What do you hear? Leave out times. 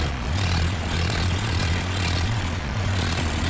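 Swaraj 963 FE tractor's three-cylinder diesel engine running steadily under load while pulling a two-bottom reversible mouldboard plough through soil.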